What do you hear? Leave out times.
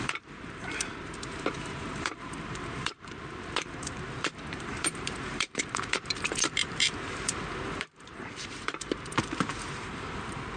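Wood being chopped and split on a wooden chopping block with a hatchet: many sharp strikes at irregular intervals.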